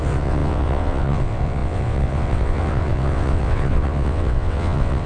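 Yamaha MT-07's parallel-twin engine running steadily at cruising speed, with a steady rush of wind and road noise from riding.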